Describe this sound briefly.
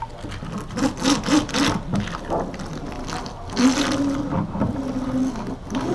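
Small hand roller being run back and forth over wet resin and glass mat along the radius, making irregular clicks and rubbing, scraping strokes as it consolidates the laminate and drives out air.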